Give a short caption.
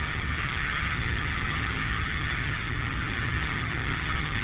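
Skiing down a groomed piste: a steady hiss and scrape of the edges on the snow, with wind rumbling on the camera's microphone.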